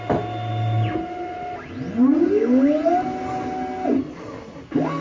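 Formlabs Form 2 resin 3D printer's motors whining between layers as the build platform lifts out of the resin tank and moves back. The tones rise in pitch, hold and fall away several times, with a sharp click about a third of a second in.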